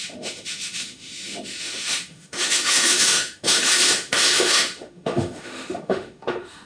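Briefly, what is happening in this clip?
Sandpaper rubbed by hand along a worn painted wooden handrail, in repeated scratchy strokes: sanding back the old paint before repainting.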